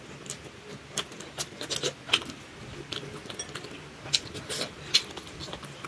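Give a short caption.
Close-up mouth sounds of someone eating with their fingers.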